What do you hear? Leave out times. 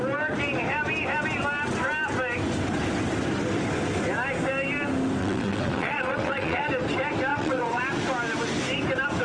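Several dirt modified race cars' V8 engines running around the oval, their pitch rising and falling again and again.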